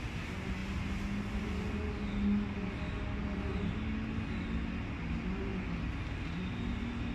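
Steady low mechanical hum, slightly wavering in pitch, with the even scratching of sandpaper on a small block rubbed over a basin's glazed ceramic surface to sand off a laser-etched logo.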